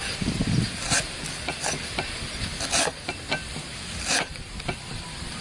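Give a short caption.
Cleaver slicing through fresh galangal root onto a wooden chopping board.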